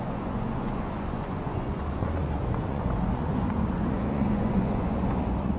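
Street traffic ambience: a steady wash of road noise with a low rumble of passing vehicles.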